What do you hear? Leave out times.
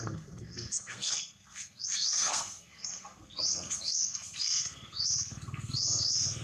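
A bird chirping over and over.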